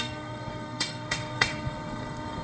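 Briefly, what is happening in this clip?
A steady shop-vac drone blowing air into a charcoal forge.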